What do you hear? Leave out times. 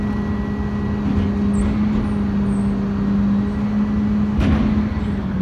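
A road vehicle passes.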